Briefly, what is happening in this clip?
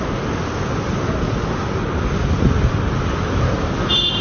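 Steady wind buffeting the microphone over a low hum of distant city traffic.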